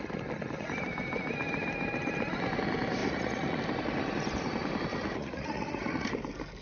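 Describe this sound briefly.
Axial SCX6 electric RC crawler with a toddler aboard, driving on asphalt.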